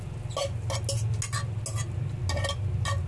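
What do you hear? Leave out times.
Pan and metal utensil clinking and scraping against a stainless steel mesh strainer as cooked linguine is drained and transferred into it.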